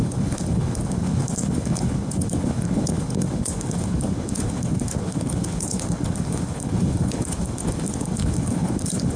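Wood campfire burning: a low steady rush of flame with frequent irregular crackles and pops from the burning sticks, one sharper pop about three and a half seconds in.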